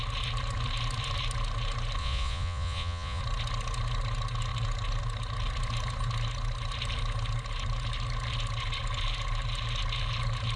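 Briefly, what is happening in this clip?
Light aircraft's piston engine and propeller idling steadily, with no change in pitch or level.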